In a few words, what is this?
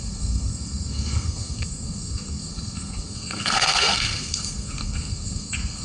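creek ambience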